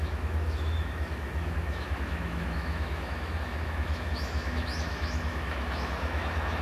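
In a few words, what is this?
crow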